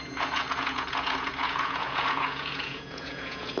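Small plastic math blocks rattling and clicking together as a handful is gathered up, a dense clatter lasting about two and a half seconds.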